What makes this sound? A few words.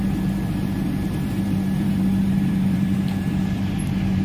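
train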